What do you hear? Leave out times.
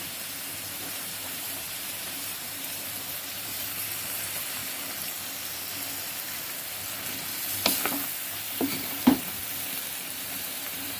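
Long beans and tempeh sizzling in an aluminium wok while a wooden spatula stirs them, scraping and knocking against the pan many times.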